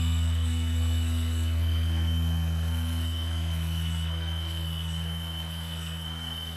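Milwaukee cordless angle grinder grinding steel from an old carbide-tipped table saw blade clamped in a vise: a steady high whine over the hiss of the abrasive wheel on the metal.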